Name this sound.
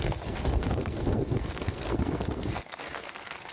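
rain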